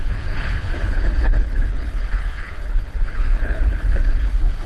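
Snowboard sliding over groomed snow, with wind rumbling on a GoPro Hero3 Black's microphone.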